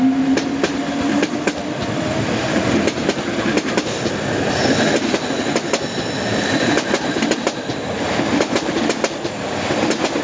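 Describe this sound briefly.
Rhätische Bahn electric locomotive and coaches pulling away past a platform.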